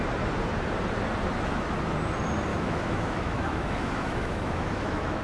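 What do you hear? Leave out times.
Steady city street traffic noise from a line of cars in slow, stop-and-go traffic, an even hum with no distinct events.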